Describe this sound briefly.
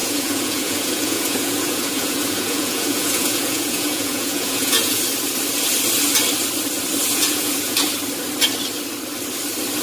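Long beans sizzling as they stir-fry in a steel wok.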